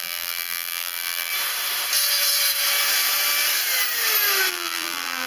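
Angle grinder with a cutting disc running on steel angle iron, growing louder and harsher about two seconds in. Near the end it is switched off and its whine falls steadily in pitch as the disc spins down.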